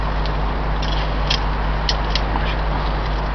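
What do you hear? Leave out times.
Meat grilling over charcoal on a small mesh grill: irregular sharp crackles and pops.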